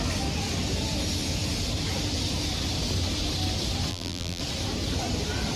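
Steady outdoor street ambience while walking: a low rumble under an even hiss, with no single sound standing out.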